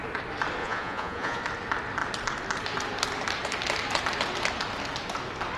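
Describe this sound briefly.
Scattered applause from a small audience.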